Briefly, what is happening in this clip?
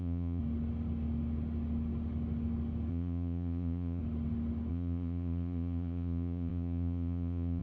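John Deere 120 excavator's diesel engine running at a steady speed, a constant unchanging hum.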